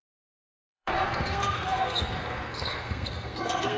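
Silence for about the first second, then the live sound of a basketball game cuts in suddenly: sneakers squeaking on the hardwood court, the ball bouncing and players calling out.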